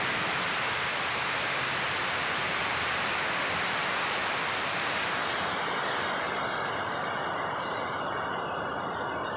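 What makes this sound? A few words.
rain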